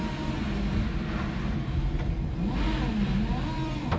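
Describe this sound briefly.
5-ton electric forklift truck running: a steady low motor and hydraulic hum while it drives and positions its mast and forks, with several sharp clicks and knocks from the mast and forks.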